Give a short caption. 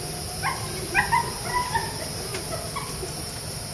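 A dog barking in short bursts, three groups of barks, over a steady high insect drone.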